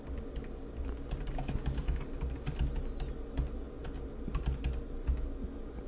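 Typing on a computer keyboard: a run of short, irregular key clicks, over a steady low hum.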